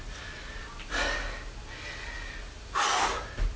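A man breathing hard during exercise: a soft exhale about half a second in, then a louder, breathy exhale about two and a half seconds in.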